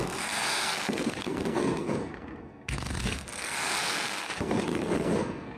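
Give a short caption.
Fireworks going off at close range: aerial shells launch and burst in a rapid sequence, with dense crackling from the shells' stars.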